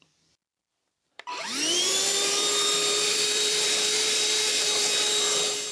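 A vacuum cleaner switched on about one and a half seconds in. Its motor whine rises quickly to a steady pitch as it sucks up small bits of black plastic, and it stops just before the end.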